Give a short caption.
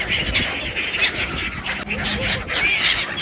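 A flock of gulls calling while being hand-fed, many short cries overlapping at once.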